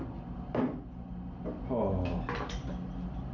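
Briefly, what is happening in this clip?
Metal clinks and scrapes as a steel strip cut out of a car door is levered with a chisel and pulled free: about four sharp clinks.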